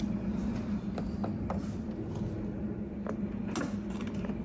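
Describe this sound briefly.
Scattered light metal clicks and clinks of a hand screwdriver driving screws into a metal B-pillar seal retainer, over a steady low hum.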